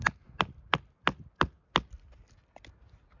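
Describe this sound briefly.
Batoning: a wooden baton knocks repeatedly on the spine of a QSP Bison bushcraft knife with a 4.3 mm thick D2 blade, driving it through a small stick of wood.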